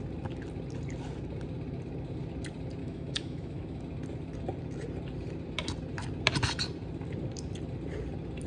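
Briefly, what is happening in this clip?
Metal fork clicking and scraping in a plastic bowl of ice cream and cake, with chewing in between, as short scattered clicks over a steady low background hum.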